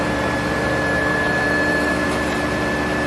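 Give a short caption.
Steady machine hum with a constant high-pitched whine over a low drone, unchanging throughout, with no knocks or impacts.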